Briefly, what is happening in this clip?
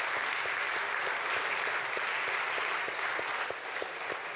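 Audience applauding steadily.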